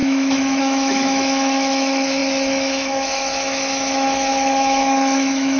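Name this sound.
drilling machine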